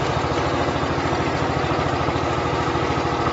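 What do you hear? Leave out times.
Small wooden river boat's engine running steadily from aboard, with an even, rapid pulsing beat.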